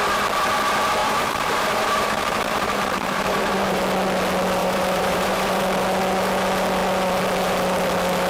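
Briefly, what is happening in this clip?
Motorcycle engine running at a steady cruising speed.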